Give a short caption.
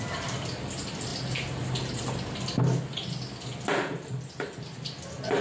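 Tofu sizzling in hot oil in a wok, a steady hiss.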